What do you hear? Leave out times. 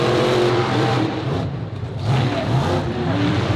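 Monster truck engine revving hard again and again, its pitch climbing and falling in about half a dozen surges.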